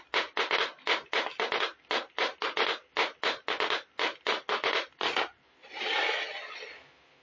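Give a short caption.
Small plastic toy stove tapped down on a board surface over and over as it is moved into place.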